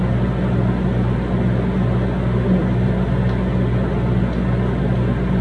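A steady low machine hum with a constant hiss under it.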